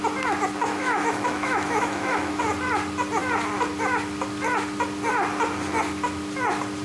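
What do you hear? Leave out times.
Three-day-old Rhodesian Ridgeback puppies squeaking and whimpering as they nurse.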